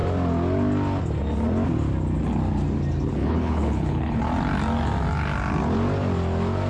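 ATV engines running, their pitch rising and falling as the throttle is worked.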